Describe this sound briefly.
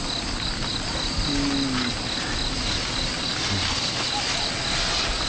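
Insects trilling steadily in a high, pulsing tone.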